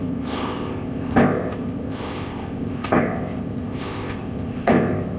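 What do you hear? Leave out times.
A strength-training press machine knocking with each repetition.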